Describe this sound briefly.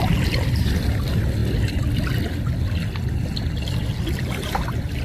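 Small waves lapping and trickling in shallow lake water at the shore, with irregular soft splashes over a steady low rumble.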